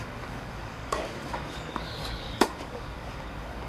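Tennis ball struck by rackets in a baseline rally: two sharp hits about a second and a half apart, the second louder, with a couple of fainter knocks between.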